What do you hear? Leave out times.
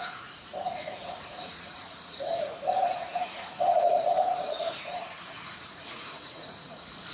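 A dove cooing over and over in short low phrases grouped in runs.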